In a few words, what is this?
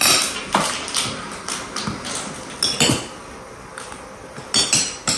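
cutlery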